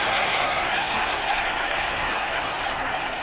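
Concert audience applauding on a live recording played back from a vinyl record, slowly dying down.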